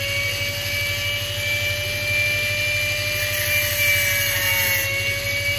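Angle grinder running steadily under load, its cut-off disc cutting through a steel motorcycle handlebar clamp, with a constant high whine over a rasping hiss.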